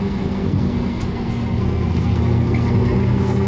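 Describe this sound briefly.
Vintage bus engine running steadily while the bus is under way, heard from inside the passenger cabin.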